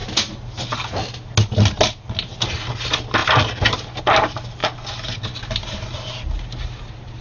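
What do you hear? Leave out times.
Stiff patterned paper being handled and cut on a sliding paper trimmer: rustling, clicks and scrapes as the sheet is lined up against the rail and the cutting head is drawn along it. The handling comes in two busy spells with a calmer stretch and a single click between them.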